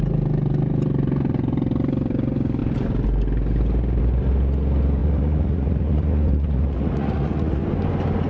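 Four-wheel-drive vehicle's engine running steadily under load as it climbs a steep dirt ridge, heard from inside the cab, with scattered light clicks and rattles.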